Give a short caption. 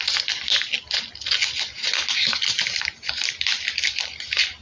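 A margarine wrapper being torn open and crinkled by hand.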